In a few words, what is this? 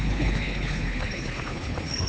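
road traffic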